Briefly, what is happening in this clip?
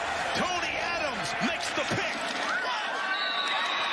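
Football field sound: overlapping shouts and calls from players and the sideline.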